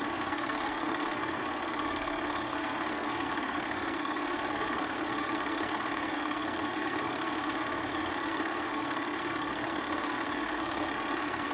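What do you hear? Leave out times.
Steady, unchanging mechanical hum of an 8mm film projector running, with no other sound in it.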